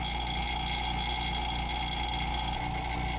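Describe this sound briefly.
Vacuum pump running steadily with a fast, pulsing hum, pulling a vacuum on a degassing chamber to draw the air bubbles out of liquid soft-plastic bait mix.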